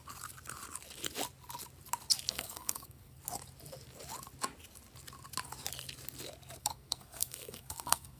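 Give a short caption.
Slime being squeezed and pressed by hand into foam beads, sprinkles and sequins.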